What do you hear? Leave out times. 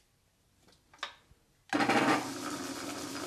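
Belt-driven metal lathe starting up and running steadily with a low hum while a tailstock drill bores into the spinning workpiece.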